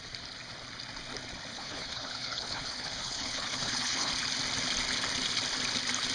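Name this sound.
stream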